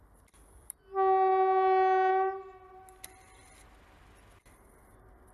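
Horn of an Indian Railways WCAM-3 electric locomotive sounding one steady blast of about a second and a half, starting about a second in, as the train approaches. The train's low rumble continues underneath.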